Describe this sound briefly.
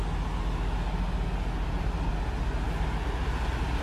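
Wind buffeting the camera microphone: a loud, steady low rumble.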